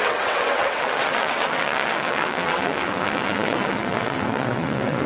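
Jet noise from a Rockwell B-1B Lancer's four turbofan engines as the bomber flies a low banking pass: a steady, loud roar with a crackling edge, its low end growing heavier in the second half.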